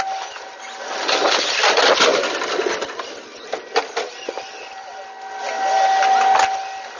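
Forklift's high-pitched warning beeper going in rapid beeps, in several spells, over a steady drive hum and bursts of clattering as the truck travels.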